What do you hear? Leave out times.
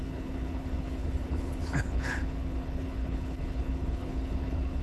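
Heavy truck engine running steadily at low revs: a low rumble with a faint steady hum.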